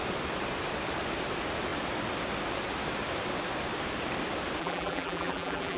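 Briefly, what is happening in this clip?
Shallow rocky river rushing over boulders in a steady wash of water noise.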